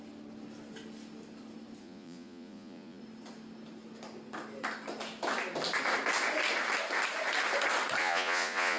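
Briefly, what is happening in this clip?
The band's last held chord fades out.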